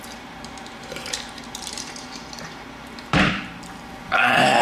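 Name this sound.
burp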